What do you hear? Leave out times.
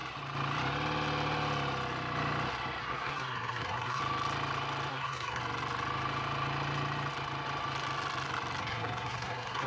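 BSA A65 Thunderbolt's 650 cc parallel-twin engine idling steadily in slow traffic.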